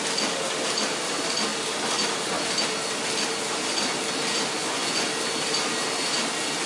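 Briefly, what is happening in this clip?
Roland 200 sheet-fed offset printing press running and printing.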